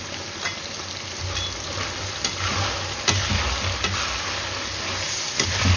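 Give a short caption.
Crawfish, chillies and cucumber stir-frying in a wok: a steady sizzle with a metal spatula repeatedly knocking and scraping against the pan.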